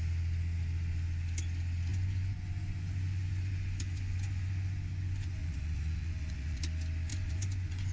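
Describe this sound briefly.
Diesel farm tractor engine running, heard from inside the cab as a deep steady drone.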